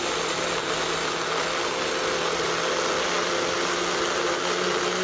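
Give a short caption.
Small one-hand cordless chainsaws cutting through a log.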